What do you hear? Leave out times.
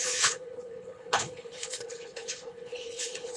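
Plastic-wrapped bundle of new LED backlight strips being handled with crinkling rustles.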